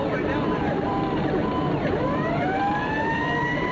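Fire squad truck's Federal PowerCall siren wailing. Its pitch sinks through the first half, then about halfway it winds back up in a long steady rise. Over the first two seconds a second steady tone cuts in and out.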